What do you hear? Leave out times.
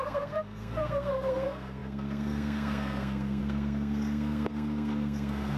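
Off-road Jeep climbing a slickrock ledge on a winch line, with only its front axle driving because the rear driveshaft is broken.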